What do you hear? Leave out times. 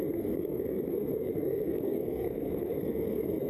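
Car driving steadily, heard as a dull, even rumble of wind and road noise on a camera mounted outside on its bonnet.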